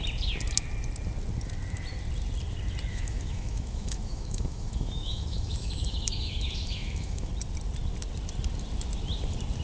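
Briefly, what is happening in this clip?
Campfire crackling, with scattered sharp pops from the burning wood over a steady low rumble.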